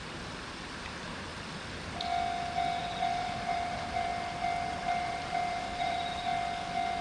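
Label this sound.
crossing bell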